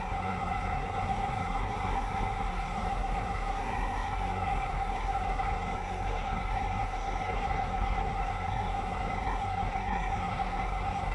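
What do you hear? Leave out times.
Motorcycle cruising at steady speed on the open road.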